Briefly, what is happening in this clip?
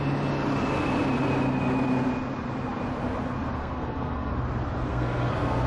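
Street traffic: vehicles passing in slow swells that rise and fade several times, over a steady low hum.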